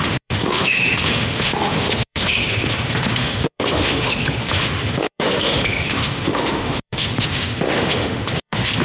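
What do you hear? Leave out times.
A tennis rally on an indoor court: rackets striking the ball back and forth, with the players' footsteps and shoe squeaks.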